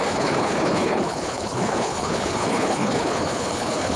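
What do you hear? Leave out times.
Dual-sport motorcycle riding up a rough dirt track.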